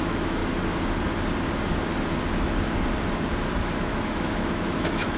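A pickup truck's engine idling steadily.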